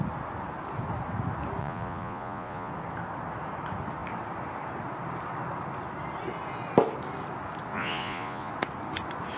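A man gulping down a drink over a steady rushing background noise, with a sharp click about six and a half seconds in.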